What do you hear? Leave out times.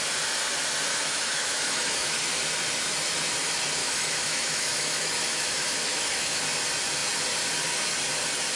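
Steady hiss of a gas-and-oxygen torch flame on a glass lathe, heating borosilicate glass.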